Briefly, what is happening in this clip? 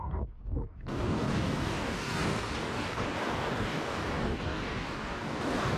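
Sea surf breaking and washing over a rocky shore.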